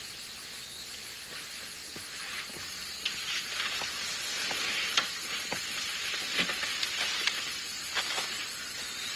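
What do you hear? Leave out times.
A steady hiss.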